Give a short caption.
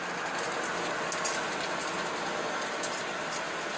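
Steady tyre and road noise heard from inside a car's cabin while driving on a freeway, with a few brief faint clicks.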